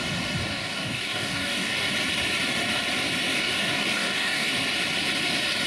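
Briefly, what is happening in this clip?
Vadu Crișului waterfall.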